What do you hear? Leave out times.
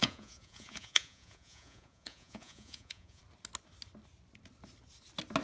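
Nylon chair fabric rustling and crinkling as it is handled, with scattered sharp clicks from a cordless electric staple gun and wood strip being set in place.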